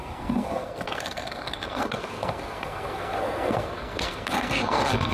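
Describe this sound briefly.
Skateboard being skated on concrete: the board gives repeated sharp clacks, with the wheels rolling in between.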